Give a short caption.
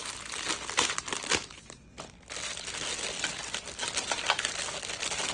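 Clear plastic packaging bag crinkling as it is handled and opened.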